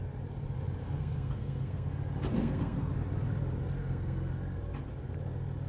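Motorcycle engine running steadily at low revs, ridden slowly over a rough dirt track.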